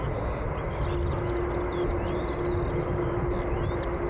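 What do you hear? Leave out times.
Steady rumbling jet engine noise of an airliner at the airport.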